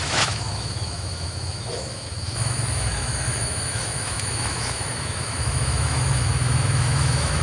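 Insects trilling faintly and steadily in a high tone, with a second, higher trill joining about two and a half seconds in, over a low rumble. There is a faint tap near the start.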